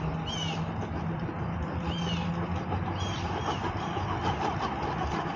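Axial SCX10 Pro RC rock crawler's electric motor and drivetrain whirring under load as the truck creeps up a rock face, rougher for a moment past the middle. A bird gives a short chirp over and over, about once a second.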